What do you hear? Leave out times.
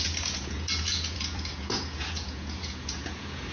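White plastic measuring spoons on a ring clicking and clattering against each other and the canister as a spoonful is scooped and levelled. A few sharp clicks and short scrapes are heard over a low steady hum.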